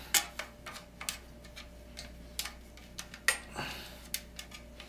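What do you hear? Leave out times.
Scattered plastic clicks and taps, with brief rustles, as a ring light is twisted and screwed onto the mount of its stand.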